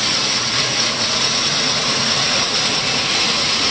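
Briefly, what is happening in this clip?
Band sawmill running, its blade ripping lengthwise through a log: a steady, loud hiss of the cut over the hum of the machine.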